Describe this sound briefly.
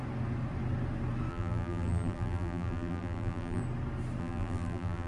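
Montgomery hydraulic elevator car in motion, heard from inside the cab: a steady low hum.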